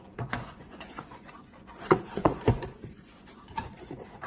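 Small plastic accessories and their packaging being handled: scattered light clicks, taps and rustling, with a few sharper clicks about two seconds in.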